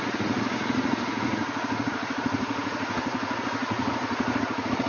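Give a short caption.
ATV (quad bike) engine running at a steady pace under way, with a fast even firing rhythm and no revving up or down.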